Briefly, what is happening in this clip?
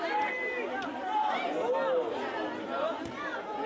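Several voices at once, players and spectators shouting and calling out across a football pitch, with a crowd's chatter behind.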